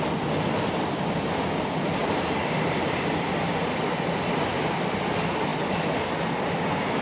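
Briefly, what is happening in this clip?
Long container freight train passing at high speed, its wheels clacking over the rail joints in a fast, steady run.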